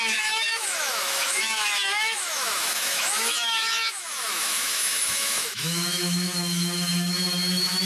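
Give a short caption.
Scattered clicks, clinks and knocks as a perforated metal strap and pine boards are handled.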